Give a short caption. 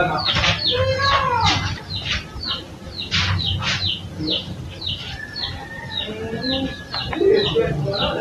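Ballpoint pen scratching on lined paper as capital letters and numbers are written by hand: a quick, irregular run of short scratches, one for each stroke of the pen.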